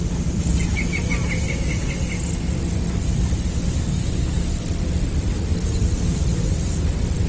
Saint-Martin-de-Nigelles, France - Crickets in the grass
On a very hot summer day, crickets in the grass and small wind in the blades of grass.